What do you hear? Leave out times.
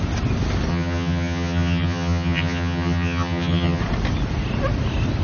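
Cats purring as a kitten nurses from its mother: a steady low rumble, with a few faint soft clicks.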